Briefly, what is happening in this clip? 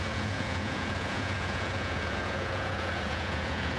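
Amtrak GE P42DC diesel locomotive passing close at speed.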